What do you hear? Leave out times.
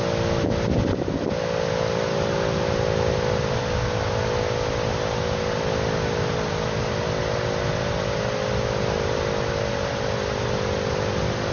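Federal Signal Model 5 outdoor warning siren sounding from a distance, its tone slowly falling in pitch and fading as the rotor winds down. Wind noise on the microphone is steady throughout.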